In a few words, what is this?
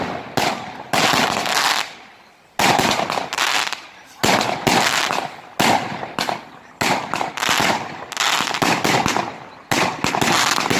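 fireworks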